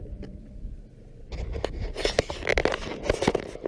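Landing net with an aluminium handle being worked at the side of the boat: about one and a half seconds in, a loud run of scraping, rattling knocks lasting about three seconds, over the low rumble of wind on the microphone.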